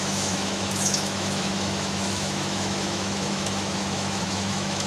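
Fish curry boiling in a clay pot: a steady bubbling, sizzling hiss with a faint low hum beneath it.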